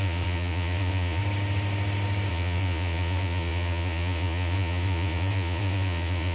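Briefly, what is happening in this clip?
Steady electrical hum with an even fan-like hiss inside an enclosed Ferris wheel cabin, from the cabin's heating and air-conditioning unit. It holds unchanged throughout.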